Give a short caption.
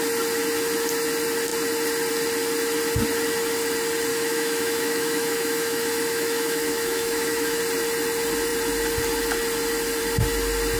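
Steady whine of a small electric motor or fan with a hiss, holding one pitch throughout. About ten light clicks and taps are scattered over it, typical of hand tools working on a phone.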